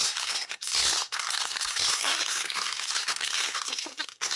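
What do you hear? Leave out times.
Clear plastic wrap around a pack of comic books crinkling loudly as hands pull and peel it off.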